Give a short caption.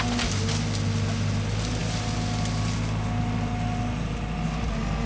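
Wood cracking and splintering as an excavator-mounted MDE Koala tree shear cuts through hedge branches.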